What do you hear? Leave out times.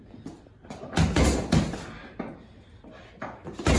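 Boxing gloves punching a hanging leather heavy bag: about eight thudding hits, single shots and quick two- and three-punch combinations, irregularly spaced.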